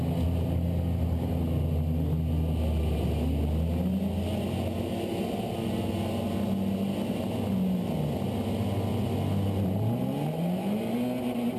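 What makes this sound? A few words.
race car engine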